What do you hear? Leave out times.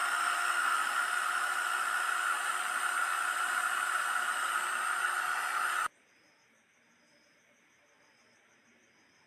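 Golden Bullet 750-watt electric drill running and boring into a wooden plank with a wide bit.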